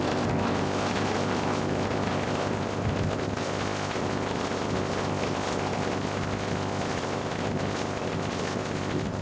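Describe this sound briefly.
Cruiser motorcycle running at a steady road speed.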